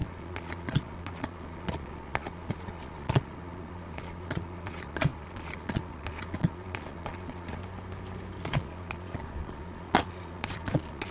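Football trading cards being flipped through one at a time in the hands, giving irregular light clicks and slides of stiff card stock over a low steady hum.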